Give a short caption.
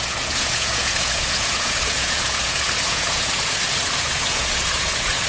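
Water running steadily over the small stone spillways of a koi pond's rock-lined stream and waterfalls, a continuous splashing trickle.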